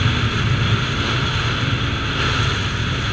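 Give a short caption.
KTM 450cc single-cylinder four-stroke motocross bike's engine running hard as it is ridden across desert sand, the revs rising and falling with the throttle.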